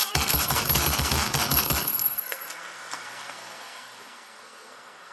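A loud burst of rapid machine-gun fire, about five shots a second for two seconds, with a thin high whine over it, then dying away over about a second.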